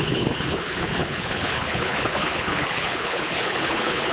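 Steady rush of wind over the microphone mixed with road and tyre noise, heard while riding a motorbike through traffic on wet roads.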